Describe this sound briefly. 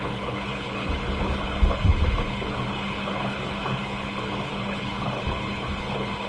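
Elegoo Centauri Carbon 3D printer running its first-power-on self-check: a steady machine hum with several held tones as its stepper motors drive the bed and print head, the motor sound shifting as moves start and stop.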